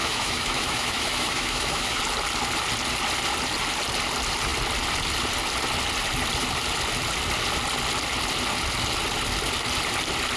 Soundscapes > Nature
Irrigation Waterfall
Waterfall within an irrigation ditch recorded on my phone microphone the OnePlus 12R
splash, waterfall, water